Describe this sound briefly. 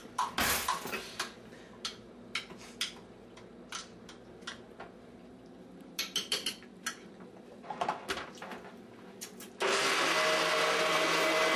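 Kitchen utensils and dishes clink and knock.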